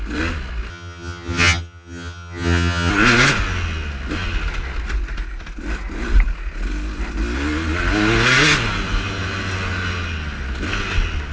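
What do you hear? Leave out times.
KTM 200 EXC two-stroke single-cylinder dirt bike engine revving up and dropping off again and again as the bike accelerates out of tight corners, with four big rises in pitch. Under it run a steady low rumble and frequent clicks and knocks from riding over rough ground.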